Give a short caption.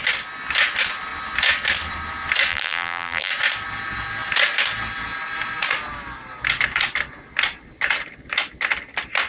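Nerf blaster with a rotating cylinder clicking as its trigger and mechanism are worked over and over, the sharp clicks often coming in close pairs, over a steady high whine.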